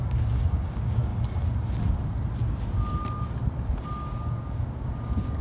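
A vehicle's reversing alarm beeping, one steady tone repeating about once a second, starting about three seconds in, over a low steady rumble.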